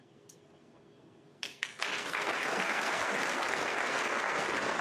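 Theatre audience applauding: a few scattered claps about one and a half seconds in, then full, loud applause from the whole house.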